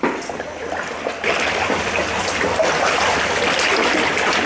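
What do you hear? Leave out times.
Paddles dipping and water splashing around inflatable canoes, with scattered small knocks.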